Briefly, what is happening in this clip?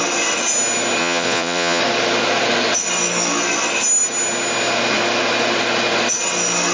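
Radial arm saw with a thin fret-slotting blade running steadily alongside a shop vacuum, cutting fret slots into an ebony fretboard one after another.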